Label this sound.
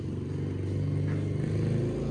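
vehicle engine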